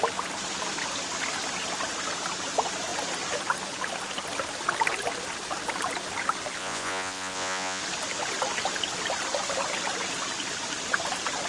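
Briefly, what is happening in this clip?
Water in a goldfish aquarium trickling and bubbling: a steady low hiss with many small pops and blips scattered through it.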